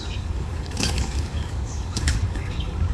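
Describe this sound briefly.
Scattered short, high bird chirps.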